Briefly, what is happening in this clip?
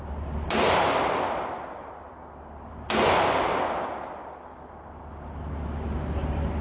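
Sig P365 9mm pistol firing single shots, each with a long echoing decay off the range's walls: about four spaced shots.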